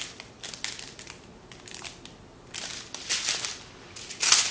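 Small plastic zip-top bags of diamond painting drills crinkling and rustling as they are handled and set down, with a louder rustle near the end.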